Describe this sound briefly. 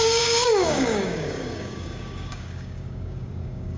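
A high-speed power tool whines at a steady pitch.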